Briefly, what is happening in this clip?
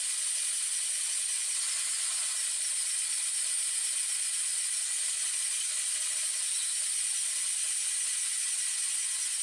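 Model diagonal paddle steamer engine running fast on compressed air, driving one paddle wheel with the dog clutch disconnected.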